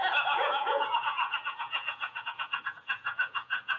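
A man laughing hard, breaking into quick, even bursts of about five 'ha's a second.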